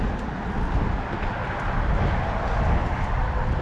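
Steady traffic noise from the highway bridge alongside, mixed with a low, unsteady wind rumble on the microphone.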